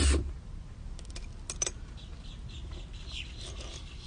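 Cordless drill backing out a bolt on the lid of a marine toilet treatment unit stops about half a second in. A few small, sharp metallic clicks follow as the loose bolts and nuts are handled.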